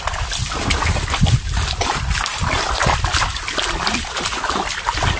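Irregular squelching and splashing of feet sinking into and pulling out of soft, waterlogged mangrove mud.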